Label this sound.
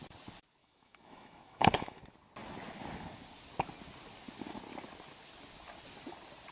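shore water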